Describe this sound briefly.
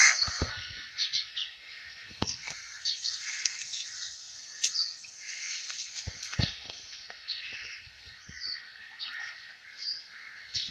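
Outdoor birds calling again and again, crow-like caws among them, over a steady high background chorus.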